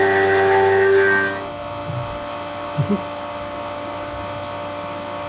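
Tormach 1100M CNC mill running a cutting job: a steady whine of several pitches that drops away about one and a half seconds in, leaving a quieter steady machine hum, with two short faint chirps a little over a second later.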